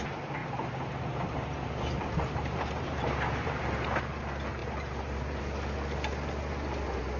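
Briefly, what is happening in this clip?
Bulldozer's diesel engine running steadily under load, with a metallic clatter over the drone.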